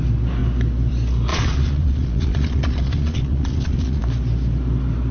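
Baseball cards being flipped through and slid against one another by hand: soft scattered rustles and light clicks, with one louder swish about one and a half seconds in, over a steady low hum.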